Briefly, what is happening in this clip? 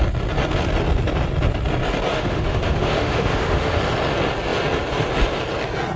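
Electric heat gun blowing a steady rush of hot air to shrink heat-shrink tubing over a soldered wire splice.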